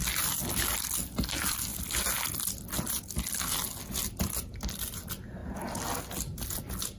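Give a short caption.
Hands kneading and squeezing raw chicken mince mixed with chopped vegetables and spices in a bowl: an irregular run of soft squishing strokes.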